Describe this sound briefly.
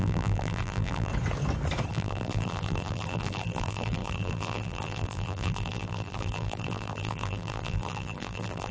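Pair of harnessed horses clip-clopping steadily on a dirt and gravel lane as they pull a horse-drawn cart.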